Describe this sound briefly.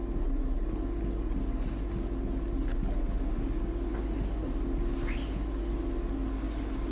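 A steady low hum from a running machine or electrical supply, unchanging throughout, with a few faint brief higher sounds over it.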